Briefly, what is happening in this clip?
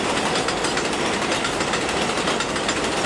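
New York City subway train running along an elevated line past the station platform, its wheels on the rails making a steady, loud rush.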